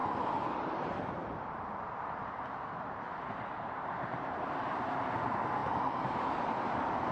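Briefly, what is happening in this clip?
Road traffic passing on a dual carriageway, heavy lorries and cars going by one after another.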